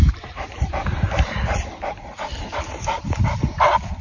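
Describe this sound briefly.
Young Cane Corso dogs panting and snuffling at close range as they play in a heap on grass, in short irregular breaths.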